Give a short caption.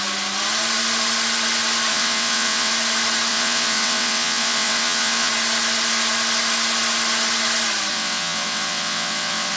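Brushless motor and propeller on a thrust stand running an automated throttle step test.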